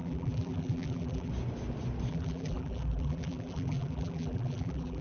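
Rapid back-and-forth rubbing strokes on a surface, about five a second, over a steady low hum.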